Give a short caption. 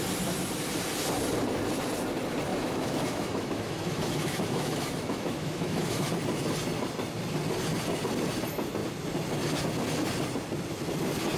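An EF66 DC electric locomotive and a long freight train of flatcars loaded with rails pass through: a steady rumble with wheels clattering over the rail joints.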